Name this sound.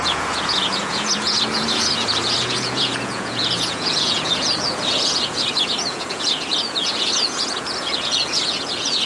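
sparrow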